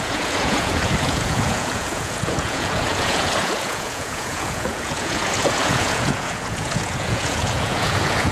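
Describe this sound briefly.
Wind buffeting the microphone over choppy water, with small waves lapping and splashing around a kayak.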